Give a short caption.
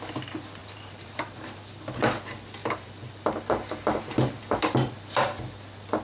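Metal add-on weight block clicking and knocking against the chassis of a Huina 580 RC excavator as it is worked into a tight space by hand. The knocks come irregularly.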